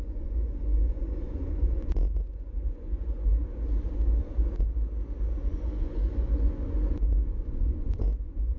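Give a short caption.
Wind rumbling over the bike-mounted action camera's microphone while the bicycle rolls along, with steady tyre noise and scattered short clicks and rattles from bumps in the trail.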